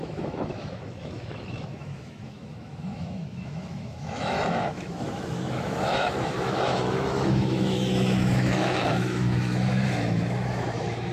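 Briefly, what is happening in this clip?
Polaris RZR Turbo side-by-side engines revving hard as they climb a steep sand dune.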